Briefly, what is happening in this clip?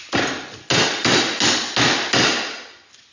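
A hammer pounding the steel core of a small transformer clamped in a bench vise, knocking the steel loose to free the copper coils.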